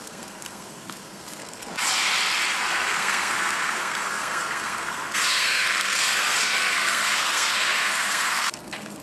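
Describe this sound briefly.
Egg sheets frying on a hot flat-top griddle, sizzling steadily.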